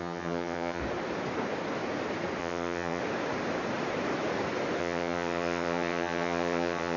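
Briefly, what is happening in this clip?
River water rushing steadily.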